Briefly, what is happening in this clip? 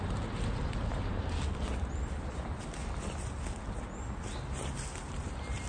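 Footsteps through grass on a riverbank, as scattered soft crunches over a low, fluctuating rumble on the microphone.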